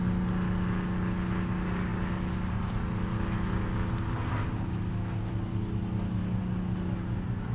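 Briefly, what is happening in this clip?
A Ford F350 pickup's engine idling steadily.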